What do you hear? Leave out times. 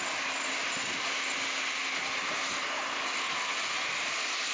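Jet engines of a SWISS Bombardier CS100 (A220-100) taxiing close by, its Pratt & Whitney geared turbofans giving a steady loud rush with a faint whine.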